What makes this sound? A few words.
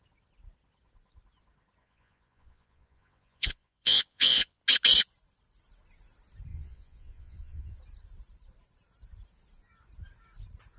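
bird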